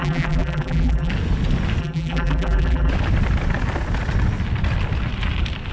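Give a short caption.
Mountain bike ridden fast down a dirt trail: a continuous rumble of wind buffeting the camera microphone and tyres on dirt, with frequent knocks and rattles from the bike over rough ground.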